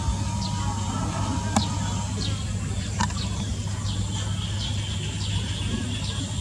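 Insects drone steadily at a high pitch while a bird repeats short falling chirps, roughly once a second. There are a couple of faint clicks.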